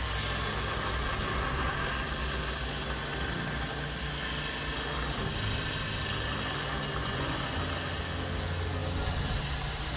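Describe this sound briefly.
Belt grinder running under load, its abrasive belt grinding a hardened steel truck-spring blank: a steady, loud grinding hiss over the hum of the motor, with small shifts in pitch as the work is pressed on and moved.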